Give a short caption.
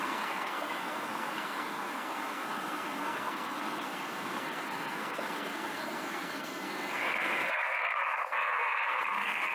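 Foaming water rushing steadily down a narrow ditch: backed-up water draining off through a culvert freshly cleared of a beaver plug.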